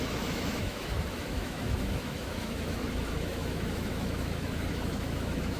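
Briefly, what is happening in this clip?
Steady typhoon rain and wind: an even, constant hiss with a low rumble underneath.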